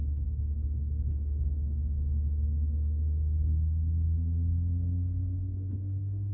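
Audi TT RS's turbocharged 2.5-litre inline-five engine droning at low revs in fourth gear, heard inside the cabin. Its pitch rises gently over the second half as the revs climb and the car picks up speed.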